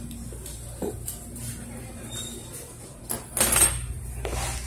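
Light clatter and clicks of dishes and cutlery handled at a table, with a louder rattle about three and a half seconds in, over a faint steady hum.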